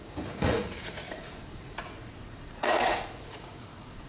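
Hard plastic clicks and clacks from handling an inkjet printer cartridge and pulling off its clear plastic protective clip: one sharp snap about half a second in, a faint tick near two seconds, and a quick cluster of clicks around three seconds.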